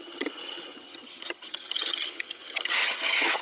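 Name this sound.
handling noise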